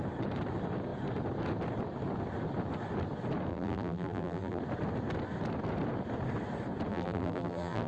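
Moving passenger train heard on board: a steady rush of wind buffeting the microphone over the running noise of the coach and wheels on the track, with a few faint clicks.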